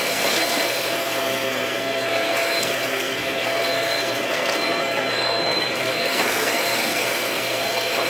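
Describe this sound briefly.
Cordless stick vacuum switched on and running over a carpet rug, its motor spinning up to a steady high whine.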